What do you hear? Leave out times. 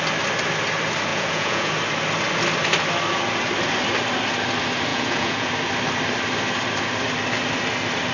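Heavy oilfield rig truck driving on a gravel road, heard from inside the cab: a steady diesel engine drone mixed with tyre and road noise.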